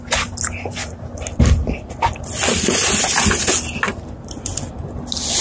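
Paper crinkling and rustling in a hand, in two short spells, among scattered light clicks and taps.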